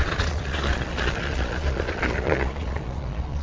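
Footsteps rustling and crunching irregularly on a leaf-covered forest path, over a low rumble of wind or handling on the phone's microphone.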